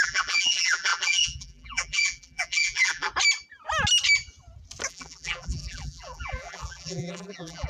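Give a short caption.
Francolin (teetar) calling: long runs of rapid, shrill repeated notes.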